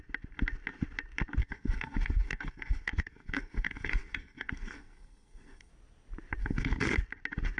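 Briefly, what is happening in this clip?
A dog running through snow, heard from a camera strapped to its harness: a dense, rapid clatter of footfalls, scraping and knocking from the paws and the jostling camera mount.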